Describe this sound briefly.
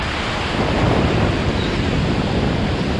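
Surf breaking and washing around pier pilings, a steady rushing wash of water, with wind buffeting the microphone.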